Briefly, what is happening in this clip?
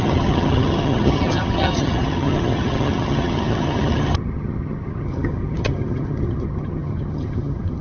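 Low, steady road and engine rumble heard from inside a moving car, with faint voices at times.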